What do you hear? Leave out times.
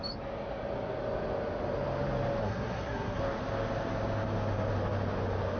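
A 1949 GMC pickup's 228 cubic inch inline six running under way, with road noise and the old truck's body rattles, and a few short knocks.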